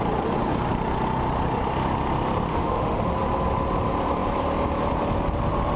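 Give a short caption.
Go-kart's Honda four-stroke engine running hard, heard close up from the driver's seat, its pitch rising and falling as the throttle is opened and eased through the corners.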